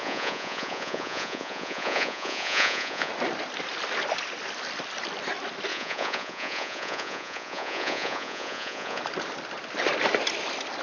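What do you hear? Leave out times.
Sea water splashing and sloshing against a boat's hull, with wind on the microphone.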